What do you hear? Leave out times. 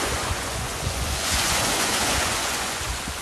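Small sea waves washing against a rocky shore.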